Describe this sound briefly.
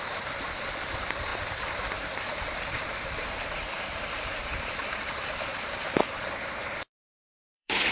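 Water pouring from a pipe onto the paddles of a small homemade water wheel, splashing and rushing steadily as the wheel spins.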